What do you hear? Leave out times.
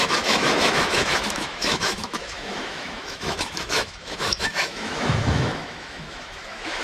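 Hand pruning saw with a curved toothed blade cutting through a dry stick of wood in rapid back-and-forth strokes, stopping briefly a few times before sawing on.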